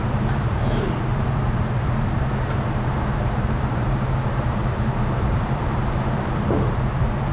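A steady low mechanical hum over a background of machine and traffic-like noise, with a couple of faint clicks about half a second in.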